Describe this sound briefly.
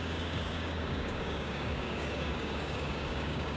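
Heavy military tractor truck's diesel engine running steadily as it pulls a loaded trailer away.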